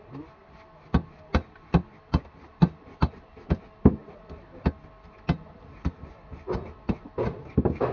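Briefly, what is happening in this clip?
Tilapia being worked against a large fixed bonti blade.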